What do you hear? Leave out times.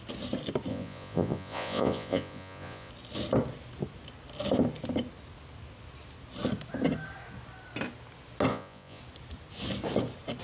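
A cleaver chopping a bumpy green fruit on a round wooden chopping board.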